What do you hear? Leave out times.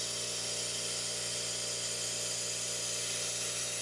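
Handheld plasma cutter cutting steel plate.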